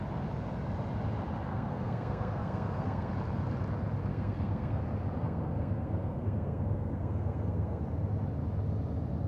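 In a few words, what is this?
locomotive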